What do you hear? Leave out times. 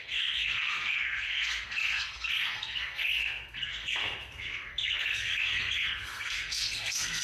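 Many caged budgerigars chattering and squawking at once in a continuous dense din, with sharp short chirps throughout.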